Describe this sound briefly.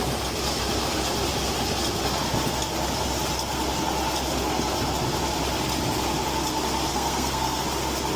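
Tractor and dry bean harvester running steadily while harvesting bean plants: engine and the harvester's cutting and gathering mechanism at work.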